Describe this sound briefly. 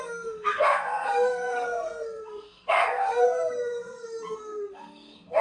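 A small dog howling.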